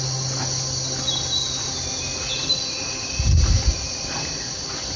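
Steady high-pitched drone of insects, with a few faint bird chirps and a brief low thump about three and a half seconds in.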